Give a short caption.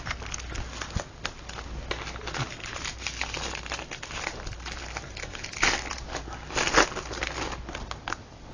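Foil Topps baseball card pack wrappers crinkling and tearing as packs are handled and ripped open, in irregular rustles throughout.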